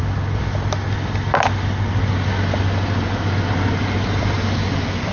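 Steady low hum that fades out about four and a half seconds in, with a sharp knock near the start and a louder one about a second and a half later.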